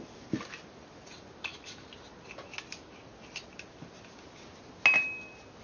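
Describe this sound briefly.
Steel pistol parts of a Heckler & Koch P30L being handled and wiped with an oily cloth: soft knocks and rubbing.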